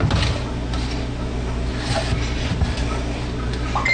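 Plastic containers handled on a kitchen counter: a soft knock just after the start as one is set down, a few faint knocks later, and a short, steady high-pitched tone near the end.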